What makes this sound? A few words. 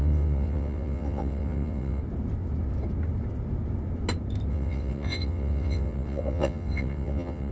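ratchet wrench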